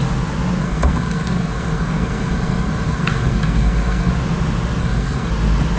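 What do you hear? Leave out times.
Computer mouse clicking.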